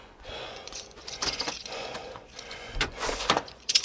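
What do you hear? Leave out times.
A house's front door being opened and shut: a run of sharp clicks and rattles from the handle and latch.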